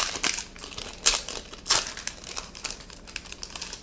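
Foil wrapper of a Pokémon Plasma Freeze booster pack crinkling as it is torn open by hand. It comes in several sharp bursts, loudest right at the start, a little over a second in and about two seconds in, then quieter rustling.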